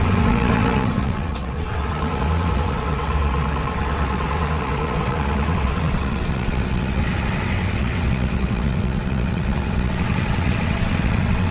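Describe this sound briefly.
Engine and road noise of a vehicle, heard from inside the cabin while driving slowly.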